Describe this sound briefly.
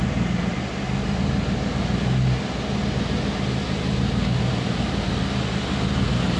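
Stock Ford F-150 pickup's engine running at low revs as the truck crawls over slickrock, its drone growing steadily louder as it approaches.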